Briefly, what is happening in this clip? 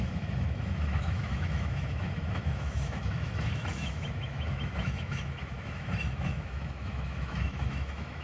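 Two coupled NGTW6 "Leoliner" articulated trams running past, a steady low rumble of wheels on rails.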